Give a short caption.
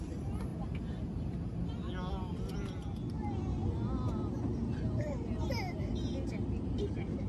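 Airliner cabin noise: the steady low drone of the jet engines and airflow, with faint voices over it.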